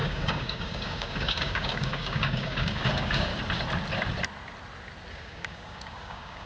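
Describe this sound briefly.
Articulated grain lorry with a tipper trailer driving across a stubble field, its diesel engine rumble growing louder as it comes closer, with the trailer clattering and rattling over the rough ground.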